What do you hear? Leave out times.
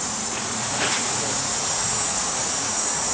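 Chorus of insects shrilling steadily, a continuous high-pitched sound.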